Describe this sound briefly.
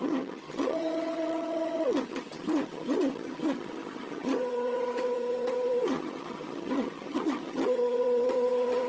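MakerBot Replicator Mini 3D printer's stepper motors running mid-print.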